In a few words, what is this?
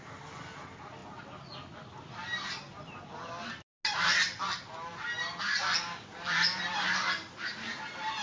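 fowl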